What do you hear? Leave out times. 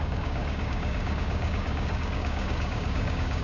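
A combustion engine idling steadily with a deep, even rumble.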